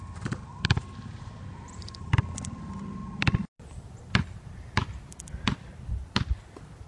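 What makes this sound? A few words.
thuds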